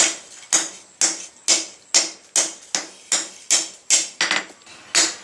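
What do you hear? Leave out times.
Hand hammer striking red-hot steel rebar on a steel post anvil.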